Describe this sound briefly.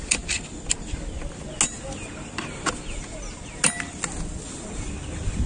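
Sharp clicks of metal tools and parts being handled during work on a motorcycle's opened gearbox.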